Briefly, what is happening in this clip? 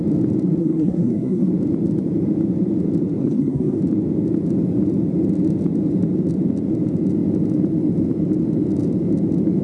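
Cabin noise inside a Boeing 737-800 climbing after takeoff: its CFM56-7B turbofans and the rushing airflow make a loud, steady, even rumble.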